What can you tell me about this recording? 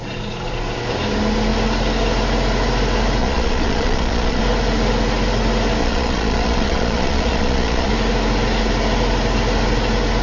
Microwave start
popcorn, food, snack, dm152